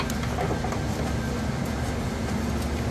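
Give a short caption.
Steady low hum in the background.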